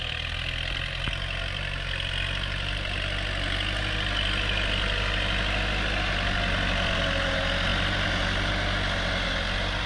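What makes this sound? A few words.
tractor engine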